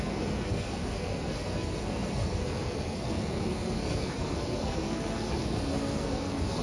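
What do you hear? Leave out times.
Devi's Fall (Patale Chhango) waterfall in full monsoon flow, plunging into its gorge: a steady, deep rush of falling water.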